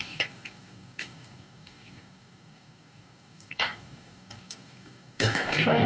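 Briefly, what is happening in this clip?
Scissors trimming stiff brown paper-bag paper.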